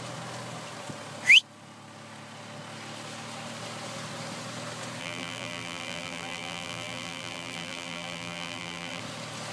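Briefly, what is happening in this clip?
Golf cart motor running steadily as the cart drives across a field.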